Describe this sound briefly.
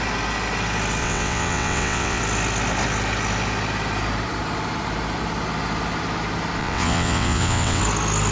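Swaraj 744 XT tractor's three-cylinder diesel engine working under load, revving up and down as it hauls a loaded trailer through deep mud.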